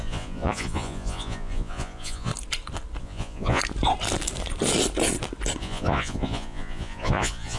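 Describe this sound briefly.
Close-up eating sounds of a person biting into and chewing a peeled orange.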